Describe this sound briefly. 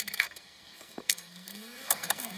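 Irregular metallic clinks, rattles and knocks of hands and tools working inside an Audi TT's bare steel door cavity on the window regulator.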